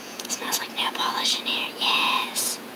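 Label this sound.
whisper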